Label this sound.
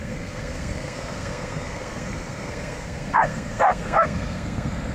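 dog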